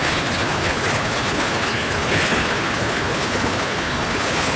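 Steady outdoor background hiss, with a few faint short bird chirps about one and a half seconds in.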